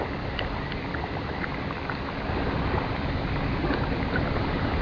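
Shallow sea water lapping around a wading angler, with small scattered splashes over a low steady rumble.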